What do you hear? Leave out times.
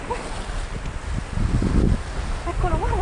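Strong wind buffeting the microphone in gusts over the rush of waves and churning wake water from a sailboat running downwind in strong wind.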